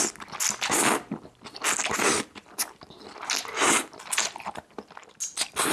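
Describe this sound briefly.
Close-miked eating of udon noodles.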